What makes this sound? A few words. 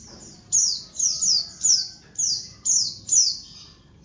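white-eye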